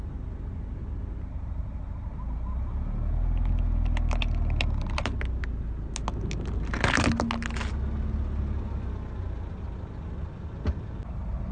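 A car creeps forward with a low engine and tyre rumble while its tyre crushes hard plastic toy birds on asphalt. There are scattered sharp cracks and snaps, the loudest burst of crunching about seven seconds in, and one last snap a few seconds later.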